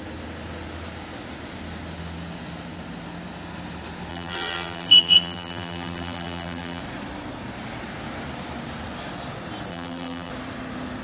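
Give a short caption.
Heavy lorry's diesel engine running at low revs as it crawls round a tight hairpin, mixed with passing traffic.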